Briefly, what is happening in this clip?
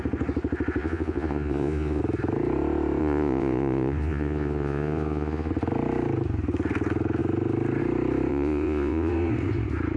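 Kawasaki KLX300 dirt bike's single-cylinder four-stroke engine running under way.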